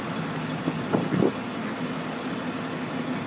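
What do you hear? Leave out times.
Class 66 diesel locomotive's two-stroke V12 engine running steadily while shunting steel wagons.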